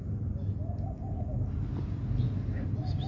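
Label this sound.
dove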